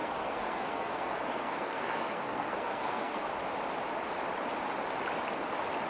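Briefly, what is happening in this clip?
Shallow, fast-flowing river rushing steadily over a stony bed.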